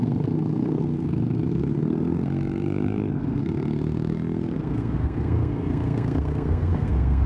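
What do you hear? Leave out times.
Cars driving past close by with their engines running.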